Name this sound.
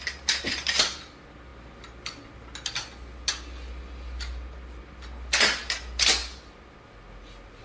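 clicks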